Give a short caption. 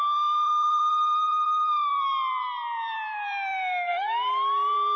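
Siren wail opening a wrestling entrance theme.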